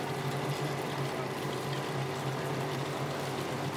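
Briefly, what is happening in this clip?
Automatic cheese winder of a PP string (sutli) plant running, its many winding spindles making a steady mechanical running noise with a constant hum.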